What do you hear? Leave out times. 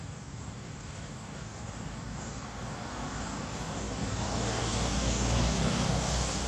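A motor vehicle going past.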